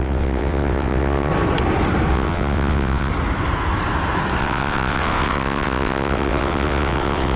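Airbus KC2 Voyager's twin Rolls-Royce Trent 700 turbofans at take-off and climb thrust as the jet climbs away, heard as a steady jet rumble, heaviest in the low end.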